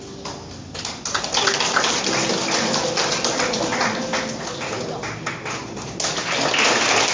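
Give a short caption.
The last piano chord dies away.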